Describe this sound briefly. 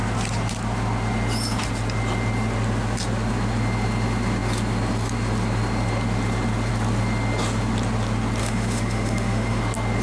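Steady low machine hum.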